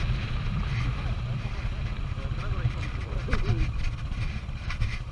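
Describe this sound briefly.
Royal Enfield Electra 350 twin-spark single-cylinder engine running as the bike rides over a rough dirt track, with heavy wind rumble on the microphone and scattered knocks from the bumps.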